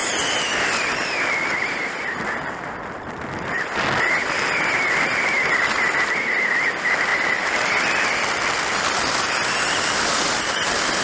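Loud wind and airflow rushing over the onboard camera's microphone on a radio-controlled glider in flight, with a high whistle that rises and falls in pitch as the airspeed changes. The rush eases briefly about two and a half to three and a half seconds in, then comes back.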